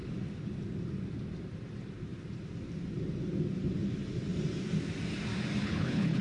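Steady rain with a low rumble underneath. Near the end a car drives by on the wet street, its tyre hiss swelling.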